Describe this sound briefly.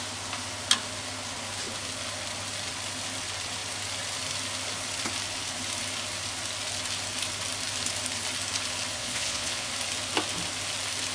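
Noodles, pork and onion sizzling in a hot frying pan as they are stir-fried with wooden chopsticks.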